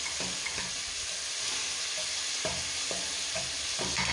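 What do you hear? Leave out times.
Minced meat sizzling in hot oil in a nonstick pot, with a wooden spatula scraping and knocking against the pot as it stirs and breaks up the meat.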